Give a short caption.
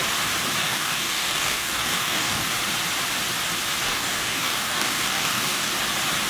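Waterfall pouring down a rock face: a steady, unbroken rush of falling water with a strong hiss.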